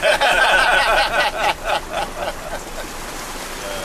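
A young child's high-pitched giggling for about two seconds, fading out into a steady background hiss.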